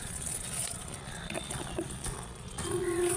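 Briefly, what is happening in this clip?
Water trickling and dripping while potted plants are watered, with a few light knocks.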